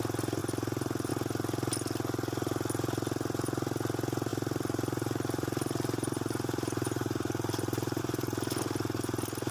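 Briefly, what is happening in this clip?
Motorcycle engine running steadily at an even pitch while under way.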